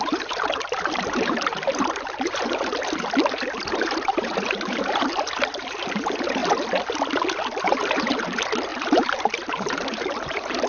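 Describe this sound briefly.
Gentle lake waves lapping at the shore: a steady fine splashing that goes on without pauses.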